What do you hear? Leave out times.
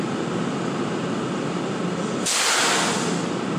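NJ Transit ALP-46A electric locomotive standing at the platform, its onboard blowers and equipment running with a steady drone and a high whine.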